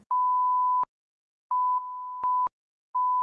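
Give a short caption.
Censor bleeps.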